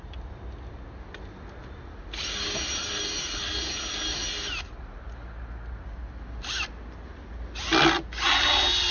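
Cordless drill driver running in two bursts of a couple of seconds each, driving a screw into the wooden trellis frame: the first about two and a half seconds in, the second near the end, just after a sharp knock.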